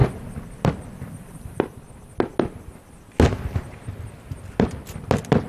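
Aerial fireworks shells bursting overhead: about a dozen sharp bangs at uneven intervals, the loudest about three seconds in, with a quick cluster of bangs in the last second and a half.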